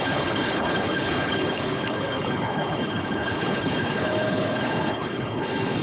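E3-series Shinkansen train pulling out of the station at low speed: steady running and motor noise with a thin, steady whine over it.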